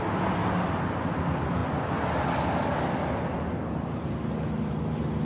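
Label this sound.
street ambience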